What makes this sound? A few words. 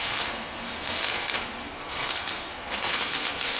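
MIG welder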